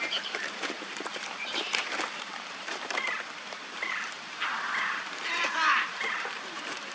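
Rummaging through a bag: rustling and small clicks as items are moved about. The rustling is louder about one and a half seconds in and again around four and a half to five and a half seconds in.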